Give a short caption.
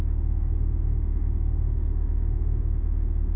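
2009 BMW 318d's four-cylinder turbodiesel idling cold at about 1000 rpm after a night at around -18 °C, steady and heard from inside the cabin.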